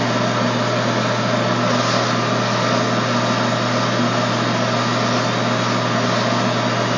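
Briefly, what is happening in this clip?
Electric hair clippers running with a steady buzz, cutting hair.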